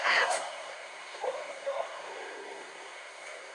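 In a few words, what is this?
breath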